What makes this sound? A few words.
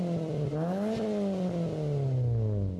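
car exhaust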